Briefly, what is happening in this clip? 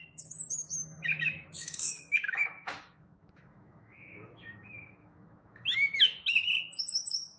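Chestnut-capped thrush (anis kembang) singing vigorously: a long run of rapid, varied phrases of high chirps, fast trills and whistled glides, broken by short pauses.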